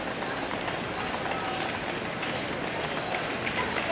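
Steady crowd noise in a large indoor ice hall: spectators cheering and shouting for a skater.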